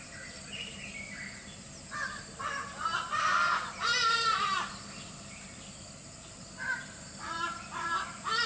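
A bird calling in two bouts of repeated notes, the first from about two seconds in, the second near the end, each building up to its loudest note, over a low steady background noise.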